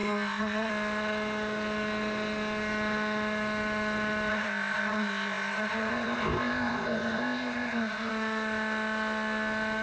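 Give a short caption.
Wind rushing over an onboard camera on a model aircraft.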